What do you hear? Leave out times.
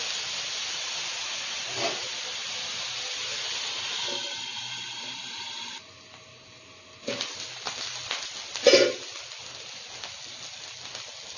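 Water hissing and sizzling in a hot wok.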